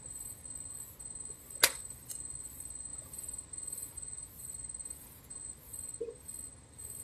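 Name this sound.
handling noise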